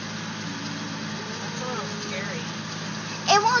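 Steady low hum of a car engine idling, heard from inside the car's cabin, under faint talk; a child speaks loudly near the end.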